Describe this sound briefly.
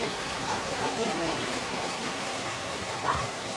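Steady rush and splash of water pouring from outflow pipes into a trout pond, with indistinct voices of people in the background.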